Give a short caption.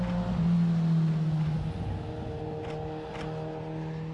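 Motorcycles passing one after another along a road bend, their engines rising and falling in pitch as each rides by and shifts gears.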